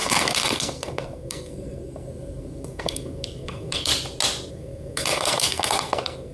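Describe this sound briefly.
Foil-lined plastic snack pack crinkling as it is handled and opened, in irregular bursts with quieter pauses between them.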